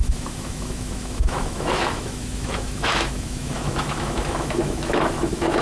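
Rustling of a bag and sheets of paper being handled and sorted, in several short bursts, after two dull thumps near the start.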